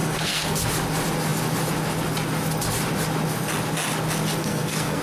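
Wooden rolling pin rolling a thin sheet of egg dough on a wooden board, the dough being wound around the pin. It makes soft, short swishes and rubs, about five of them, over a steady low hum.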